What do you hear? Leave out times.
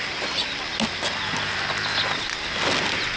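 Chickens clucking, with sharp knocks scattered through.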